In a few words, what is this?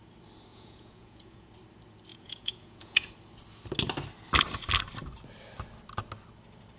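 lock pins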